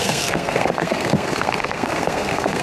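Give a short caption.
Steady rain falling, with scattered drops clicking on hard surfaces.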